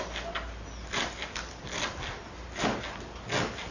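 Kitchen knife chopping fresh green onion and parsley on a cutting board: a dozen or so sharp, irregular knife strokes on the board.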